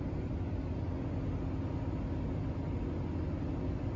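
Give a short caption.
Intercity bus cruising at steady motorway speed: a constant low engine drone mixed with road and tyre noise, heard from inside the bus.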